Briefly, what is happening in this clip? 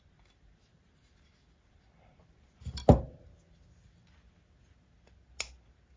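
Small sharp metallic clicks and clinks of a folding knife being handled during reassembly: steel blade, brass scales, screws and a small screwdriver. They come in scattered clusters.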